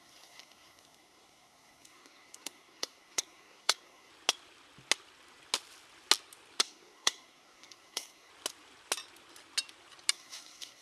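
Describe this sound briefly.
Machete blade striking and splitting a bamboo stick on a rock.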